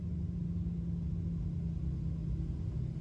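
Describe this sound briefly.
Inside the cabin of a Boeing 737-700 on its landing roll: a loud, steady rumble of the CFM56 engines and runway noise.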